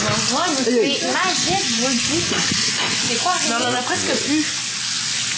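Food frying and sizzling in a pan on a stove, a steady hiss, with people's voices chattering over it.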